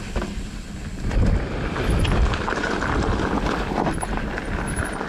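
Mountain bike rolling along a dirt and gravel trail: tyres crunching over the ground, with repeated knocks and rattles as the bike goes over stones and roots, louder from about one and a half seconds in.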